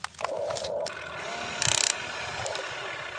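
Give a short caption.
Small electric motors and plastic gearboxes of a toy RC excavator whining steadily as the boom and arm move.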